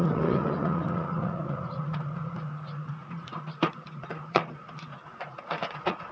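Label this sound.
laptop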